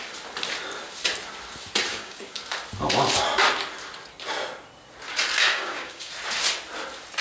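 Footsteps scuffing and scraping on a gritty stone floor: several irregular scrapes, the loudest about three and a half seconds in.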